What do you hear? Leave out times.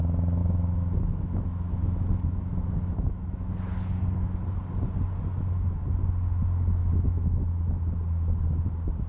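Subaru Crosstrek's flat-four engine heard through a Nameless Performance 5-inch muffler while driving.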